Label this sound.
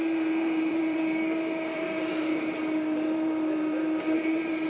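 machine hum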